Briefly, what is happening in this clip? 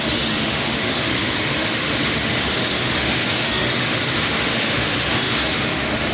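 Steady rushing noise from the stovetop, where chicken pieces are frying and simmering in their juices in a wok.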